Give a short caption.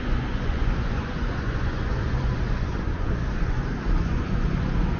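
Road traffic on a city street: cars running past, a steady low rumble with an engine hum.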